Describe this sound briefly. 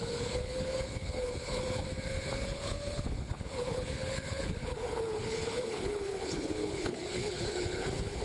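Electric go-kart motor whining under way, its pitch rising and falling with speed through the corners, over a steady rushing noise.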